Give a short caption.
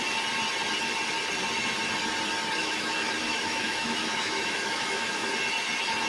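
Small workshop machine tool running steadily while machining metal parts: an even motor whir with a constant whine that holds the same pitch throughout.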